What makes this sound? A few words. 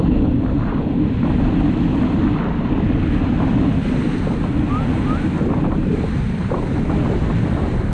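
wind noise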